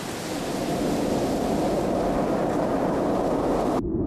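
Steady rushing wind noise that slowly grows louder, its high hiss dropping away suddenly at the very end.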